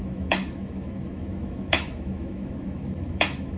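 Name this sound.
metronome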